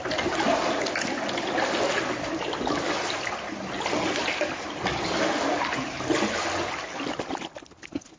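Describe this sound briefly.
Kayak paddle strokes in calm canal water: blades dipping and pulling, water splashing and dripping off them, with a few sharper knocks.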